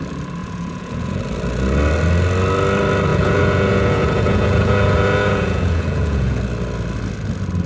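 1975 Evinrude 9.9 hp two-cylinder two-stroke outboard running under way. It is throttled up from about one and a half seconds in, held at the higher speed for a few seconds, then eased back down near the middle.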